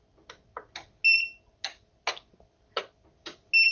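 EcoFlow Delta Pro power station giving two short, high beeps a couple of seconds apart, amid scattered light clicks of hands on the unit and its cable, as the restart fails on overload error 109.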